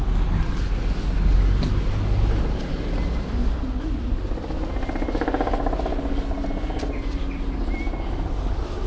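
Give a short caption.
Street ambience: a steady low rumble of traffic.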